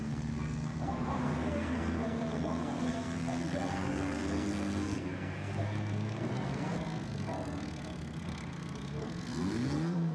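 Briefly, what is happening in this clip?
Demolition derby cars' engines running and revving on a dirt arena, several at once.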